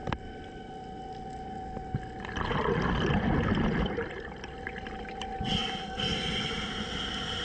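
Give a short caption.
Scuba diver breathing through a regulator underwater.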